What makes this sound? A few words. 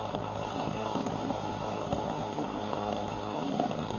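chainsaw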